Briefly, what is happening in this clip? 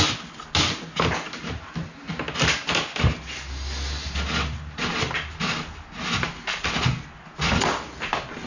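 Irregular run of clicks, scrapes and rustles as a light's flex is pulled up by a cable tongue through a very tight gap behind a kitchen wall cupboard, with hands knocking against the cupboard.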